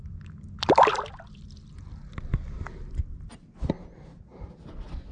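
Water splashing and dripping: a loud splash about a second in, then scattered small clicks and knocks.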